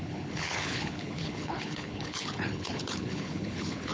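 Footsteps and claw clicks of a dog and cats walking on concrete: a few scattered sharp clicks, clustered in the second half, with a brief hiss about half a second in.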